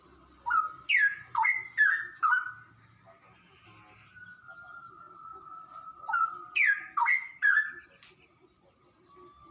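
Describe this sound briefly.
Caged songbird singing.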